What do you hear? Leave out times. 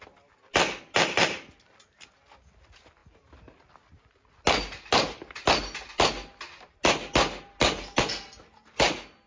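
Handgun shots fired in quick strings of two to six, each a sharp, brief crack, about two dozen in all.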